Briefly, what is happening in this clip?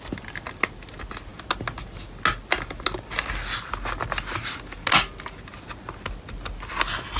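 Sony TCM-450 cassette recorder's case being handled and pressed together by hand: scraping and rubbing with a few sharp clicks as the parts seat.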